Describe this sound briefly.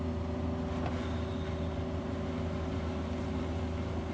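Cat 304 mini excavator's diesel engine running at a steady speed while the machine works, with a few brief knocks and scrapes as the bucket works the gravel.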